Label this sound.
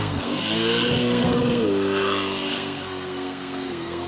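car engine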